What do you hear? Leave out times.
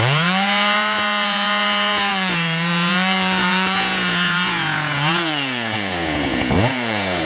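Two-stroke chainsaw cutting through a log at high revs, its engine pitch sagging and recovering as the bar bites into the wood.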